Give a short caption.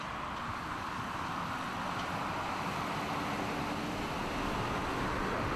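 Car engines running and accelerating.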